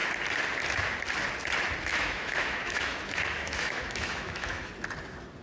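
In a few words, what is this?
applause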